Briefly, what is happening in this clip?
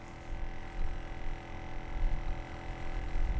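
Wind buffeting the microphone: an uneven low rumble, with a faint steady electrical hum running under it.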